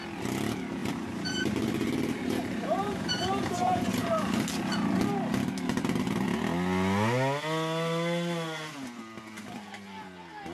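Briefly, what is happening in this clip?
Trials motorcycle engine blipped and revved in short bursts as the rider works the bike over rocks.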